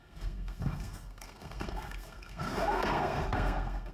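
A violin case being shut and stowed in a wardrobe: a few wooden knocks and thuds, then a louder scrape with two sharp knocks about three seconds in.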